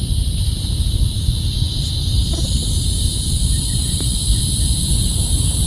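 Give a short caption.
Steady chorus of insects, a continuous high-pitched buzzing at two pitches, over a low steady rumble.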